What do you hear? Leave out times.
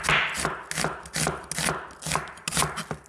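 Knife chopping shallots on a wooden cutting board in several quick runs of strokes.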